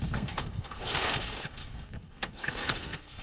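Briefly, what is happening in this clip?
Footsteps crunching through dry fallen leaves.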